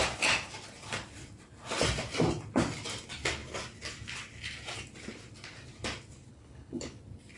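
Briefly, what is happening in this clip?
Hands handling GoPro accessory packaging: plastic and foam inserts scraping and rustling as they are lifted out of a zippered hard-shell carrying case, with scattered small plastic clicks and taps.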